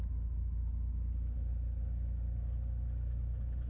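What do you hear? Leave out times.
The Cessna 310R's twin piston engines running steadily at low power after start-up, a deep, even drone.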